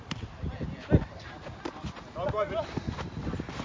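Players shouting to one another during a handball game, with one heavy thud of the handball about a second in, the loudest sound.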